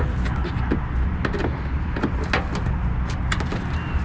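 Irregular sharp plastic clicks and knocks as push-in retainer clips and the plastic inner fender liner of a Chevy Silverado are pried and worked loose, over a steady low hum.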